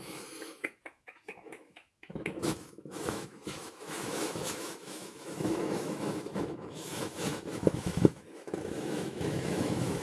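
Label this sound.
scratching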